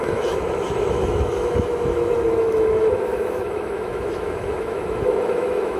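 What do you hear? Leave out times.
Hydraulic pump of a radio-controlled scale Cat 6015B excavator running with a steady whine as the boom and bucket move.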